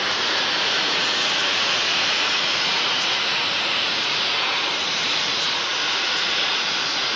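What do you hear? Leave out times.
Steam locomotive blowing off steam, a loud, steady hiss with no beat to it, as from safety valves lifting while the engine stands at the platform.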